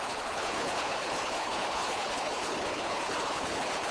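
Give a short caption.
Firecrackers and fireworks packed on the Florentine Scoppio del Carro cart going off in a dense stream of rapid bangs and crackling.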